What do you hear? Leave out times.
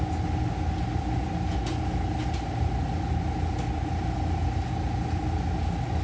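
Steady low rumble and a constant mid-pitched hum from running kitchen equipment.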